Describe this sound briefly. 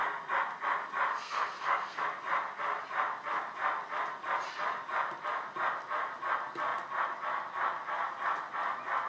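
Sound-decoder steam locomotive exhaust from a model BR Beyer-Garratt (Loksound V4 through a sugar-cube speaker).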